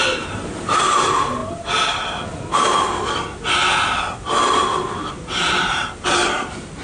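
A person gasping for breath, with heavy breaths in and out about once a second.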